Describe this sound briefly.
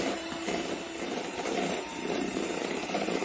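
Electric hand mixer running, its beaters whipping a cream-and-condensed-milk ice-cream base in a plastic bowl.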